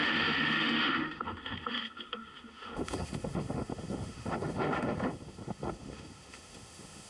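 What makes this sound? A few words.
motorcycle engine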